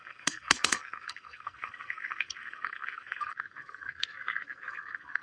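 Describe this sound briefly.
Water poured into a hot karai of sautéed kohlrabi and potatoes, hissing loudly as it hits the hot pan.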